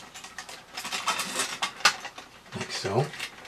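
Light clicks and scrapes of a small tool against the tin-plate body of a vintage toy robot as a metal tab is bent down, with a sharper click about two seconds in. A short murmur from a voice comes near the end.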